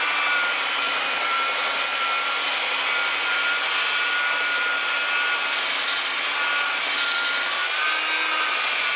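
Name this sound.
belt sander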